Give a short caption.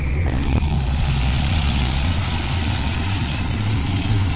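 Diesel tractor engine running steadily.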